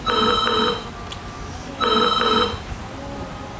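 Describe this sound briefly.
Telephone ringing: four short trilling rings in two pairs, each ring a quick double pulse, over a steady low hum.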